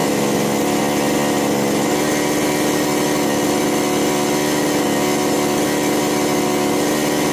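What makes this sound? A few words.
chainsaw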